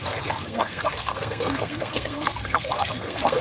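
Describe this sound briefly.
Close-up wet chewing and lip-smacking of tender braised beef eaten by hand, a dense run of small moist clicks.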